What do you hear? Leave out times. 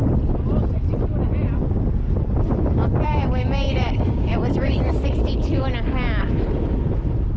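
Wind buffeting the microphone on the deck of a moving catamaran: a steady, loud low rumble.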